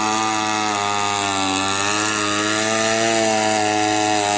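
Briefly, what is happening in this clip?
Small engine of a radio-controlled model aircraft flying 3D aerobatics.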